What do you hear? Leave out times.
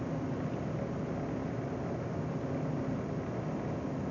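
A steady low hum with an even hiss over it and no distinct events.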